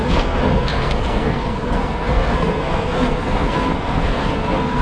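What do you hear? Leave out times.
Gravel bike rolling over a loose gravel road: steady tyre and wind rumble on the microphone.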